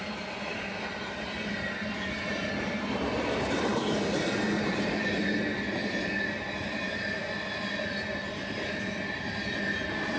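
Loaded freight train of tarp-covered gondola cars rolling past close by, a steady rumble and rattle of wheels on rail. A thin, high, steady squeal from the wheels runs through the sound.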